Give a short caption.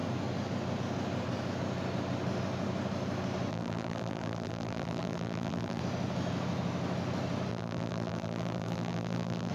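Steady mechanical hum over an even hiss, with no change in pitch or level.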